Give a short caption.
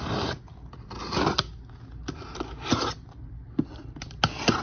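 Cardboard shipping case being opened by hand: packing tape scraped and torn and the flaps pulled apart, in a series of short, irregular scraping and tearing bursts.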